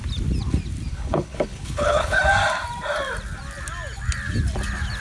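A rooster crows once, about two seconds in, followed by a run of short repeated calls from other farmyard fowl. Just before the crow a single sharp knock is the loudest sound.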